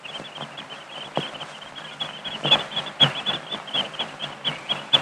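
Oystercatchers piping in their courtship display: a fast, unbroken run of short, high piping notes, several a second, growing louder from about two and a half seconds in, with a few sharp clicks over it.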